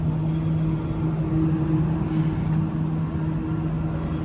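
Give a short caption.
Sydney Trains Waratah (A set) double-deck electric train standing at the platform, its onboard equipment giving a steady low hum.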